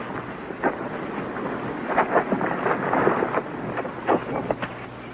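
A shovel scraping and striking dry, loose earth, in irregular crunching scrapes and knocks that come thickest midway through.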